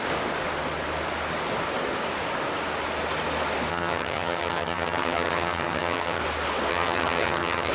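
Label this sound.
river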